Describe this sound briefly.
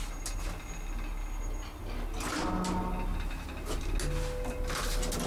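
Machinery of a 1957 Schlieren single-speed traction elevator.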